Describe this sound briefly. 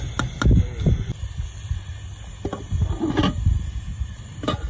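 A metal fork clinking and scraping against the rim of a cooking pot while chicken pieces are stirred.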